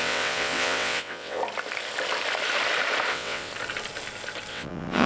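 A battered cutlet deep-frying in a fryer basket of hot oil, bubbling and sizzling steadily. About five seconds in there is a brief louder knock.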